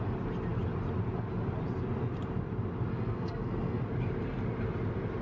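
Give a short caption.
Steady road and engine noise inside a moving car's cabin, with faint talk now and then.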